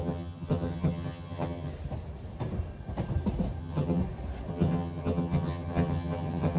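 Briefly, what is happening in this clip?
Sydney Trains Tangara electric multiple unit running past, its wheels clacking over the rail joints amid a steady low rumble.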